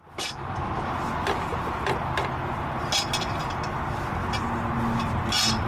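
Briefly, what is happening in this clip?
Silence.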